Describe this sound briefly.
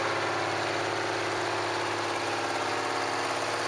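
Detroit Diesel 12V71 two-stroke V12 diesel engine running loud and steady.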